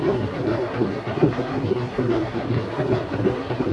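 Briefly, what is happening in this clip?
Siemens Siwamat IQ front-loading washing machine turning its drum: the motor hums with a steady tone over the noise of the laundry tumbling.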